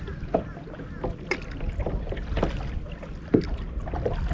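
Kayak paddle strokes: a string of short, irregular splashes and drips about once a second as the blades dip into the water, over a steady low rumble.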